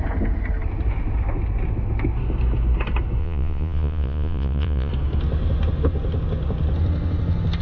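Honda CBR600 four-cylinder motorcycle engine of a giant home-built blender running steadily and driving the spinning blades, a continuous low drone. Sharp clicks scattered throughout as bits of debris strike the blender's walls.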